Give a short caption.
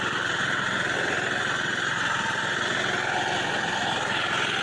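The 6 hp single-cylinder diesel engine of a walk-behind reaper runs steadily under load as the machine cuts standing grain.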